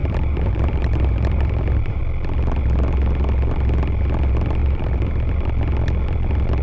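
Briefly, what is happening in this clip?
Rotax 912 ULS flat-four engine and propeller of an Aeroprakt A22LS Foxbat ultralight running steadily in flight, heard from inside the cabin as a loud, unchanging drone.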